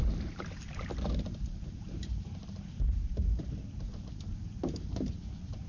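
Low rumble with scattered knocks and clicks of handling on a small fishing boat, with two heavy dull thumps about three seconds in.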